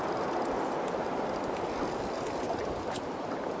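Steady rushing of wind and choppy water around a small fishing boat, with no engine note.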